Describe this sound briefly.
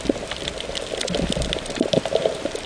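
Muffled underwater sound heard through a GoPro camera's waterproof housing: water sloshing and gurgling, with irregular low rumbles and scattered sharp clicks.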